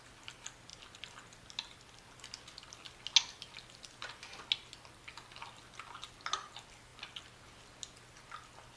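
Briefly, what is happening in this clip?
Dog eating from a stainless steel bowl: faint, irregular chewing and mouth clicks.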